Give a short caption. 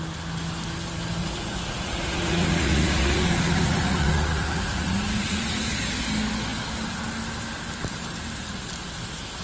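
Cars moving on a rain-wet road.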